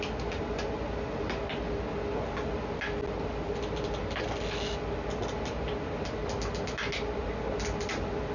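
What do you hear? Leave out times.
Scattered faint clicks and crackles of a thin plastic water bottle flexing as someone drinks from it, over a low steady hum.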